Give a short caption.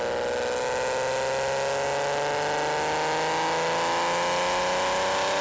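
Supercharged Mk4 Volkswagen Golf R32's 3.2-litre VR6 engine and exhaust pulling hard under acceleration.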